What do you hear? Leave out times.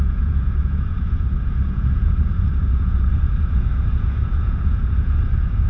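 Small motorboat's engine running under way, with water rushing past the hull.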